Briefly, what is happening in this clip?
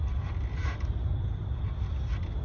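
A man doing pull-ups on an outdoor bar.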